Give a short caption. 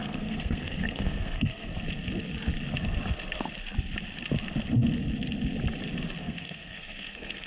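Underwater sound heard through a camera housing on a reef dive: a steady hiss with irregular clicks and low knocks.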